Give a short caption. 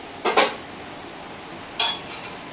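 A metal tyre lever knocks and clinks against a tyre-changing machine's mount head and a motorcycle wheel's alloy rim as a tyre bead is levered on. There are about five sharp metallic clinks, spaced irregularly, each with a brief ring.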